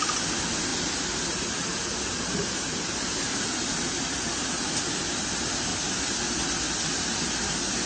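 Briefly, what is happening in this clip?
Industrial crate washing machine running with its chain conveyor moving.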